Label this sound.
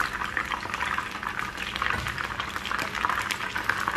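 frying oil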